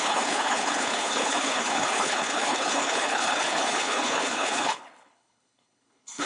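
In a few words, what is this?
gas torch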